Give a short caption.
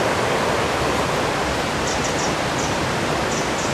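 Water rushing over rocks in a steady, unbroken hiss.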